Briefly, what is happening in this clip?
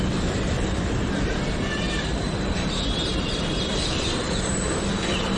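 Passenger train coaches rolling past, a steady rumble of wheels on the track.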